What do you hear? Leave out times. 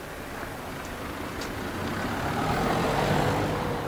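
A car driving past on a cobblestone street.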